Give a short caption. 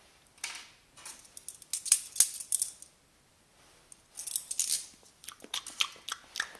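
Hands working small plastic parts and packaging.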